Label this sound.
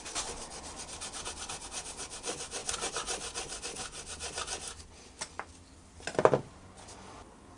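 knife cutting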